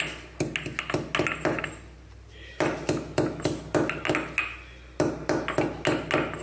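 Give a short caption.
Stone pestle pounding ginger, curry leaves and green chillies in a mortar.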